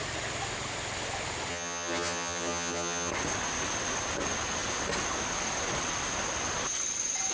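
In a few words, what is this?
hoe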